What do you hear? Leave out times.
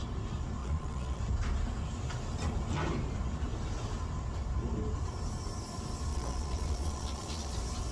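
Steady low rumble and hum of an indoor pool room.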